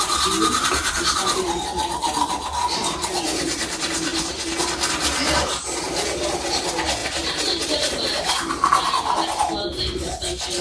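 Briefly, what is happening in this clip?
Teeth being brushed with a manual toothbrush.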